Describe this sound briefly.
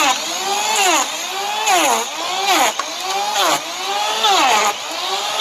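Cordless electric hand planer shaving down an overgrown draft horse hoof.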